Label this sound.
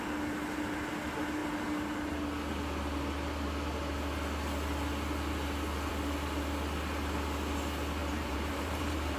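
fire engine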